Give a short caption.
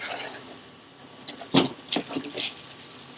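A shrink-wrapped cardboard card box being handled on a table: scattered knocks and taps, short rustling scrapes and crinkles of the plastic wrap as it is turned over.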